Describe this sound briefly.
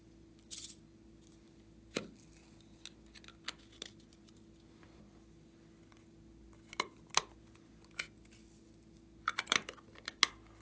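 Small plastic containers and caps being handled and opened by hand.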